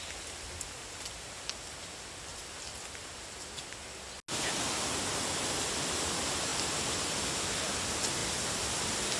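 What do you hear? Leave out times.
Steady rushing noise of flowing water, like a stream.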